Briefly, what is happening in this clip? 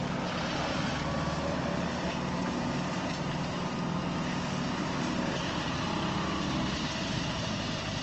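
TFVJ forest mulcher's hammer rotor spinning on a tractor and shredding brush and small trees, over the tractor engine running steadily under load. The engine note wavers a little as the load changes.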